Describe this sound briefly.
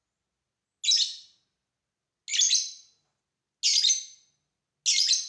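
Lovebird calling to a rival.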